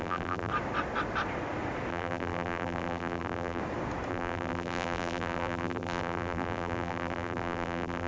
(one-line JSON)
{"title": "Yendegaia Nacional Park, Magallanes y de la Antártica Chilena, Chile - storm log - glacier lake", "date": "2021-02-25 17:14:00", "description": "Rockwell Kent Trail glacier lake and guanaco calls, wind SW 15 km/h, ZOOM F1, XYH-6 cap\nAlmost 100 years ago the artist and explorer Rockwell Kent crossed the Baldivia Chain between Seno Almirantazgo and the Beagle Channel via the Lapataia Valley. His documentation* of the landscape and climate is one of the first descriptions of this passage and serves as an important historic reference.\nThe intention of this research trip under the scientific direction of Alfredo Prieto was to highlight the significance of indigenous traces present in Tierra del Fuego, inter-ethnic traces which are bio-cultural routes of the past (stemming from the exchange of goods and genes). In particular, we explored potential indigenous cultural marks that Rockwell Kent described, traces that would connect the ancestors of the Yagán community with the Kawesqar and Selk’nam in the Almirantazgo Seno area.\n*Rockwell Kent, Voyaging, Southward from the Strait of Magellan, G.P.", "latitude": "-54.62", "longitude": "-69.00", "altitude": "575", "timezone": "America/Punta_Arenas"}